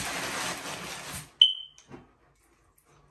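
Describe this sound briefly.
Packing paper crumpling and rustling as bottles are wrapped, in two long stretches with a quiet gap between. Between them comes one sharp clink with a brief ring.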